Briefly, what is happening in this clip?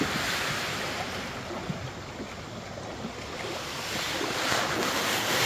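Wind gusting over the microphone.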